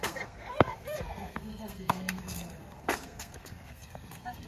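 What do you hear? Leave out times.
Tennis rackets hitting tennis balls.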